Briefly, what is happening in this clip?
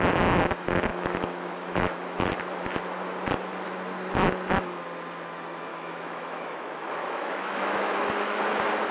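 Motor of a radio-controlled scale Cessna 188 model plane in flight, heard from a camera mounted on the plane: a steady drone that holds one pitch under rushing wind.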